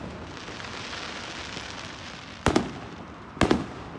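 Aerial fireworks exploding: the tail of a sharp bang right at the start, a hissing crackle for the next second or two, then two more sharp bangs about a second apart near the end.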